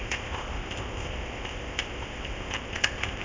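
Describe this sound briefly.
Crunchy chicharon snack being bitten and chewed close to the microphone: irregular crisp crunches and crackles.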